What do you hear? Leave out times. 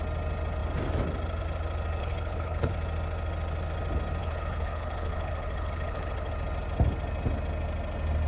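Mack LEU garbage truck's engine idling steadily.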